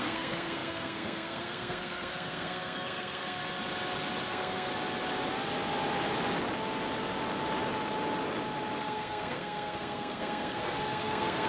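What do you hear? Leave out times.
The electric motor and pusher propeller of a Bixler 3 RC plane whine steadily in flight over a rush of wind noise, as picked up by a camera on the plane.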